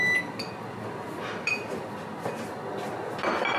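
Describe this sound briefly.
A kitchen appliance's end-of-cycle signal.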